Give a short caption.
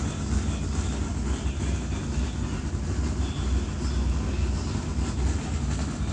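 Steady low engine rumble under a loud, even rushing noise, with no rise or fall in pitch.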